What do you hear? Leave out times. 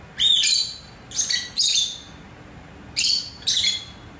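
Peach-faced lovebirds chirping.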